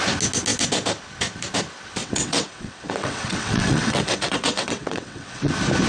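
Hammer driving small nails into a pine board, in several quick runs of sharp taps.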